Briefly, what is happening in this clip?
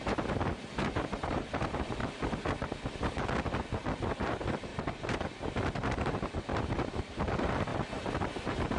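Wind buffeting the microphone held out of the open door of a fast-moving passenger train, over the train's running noise on the rails.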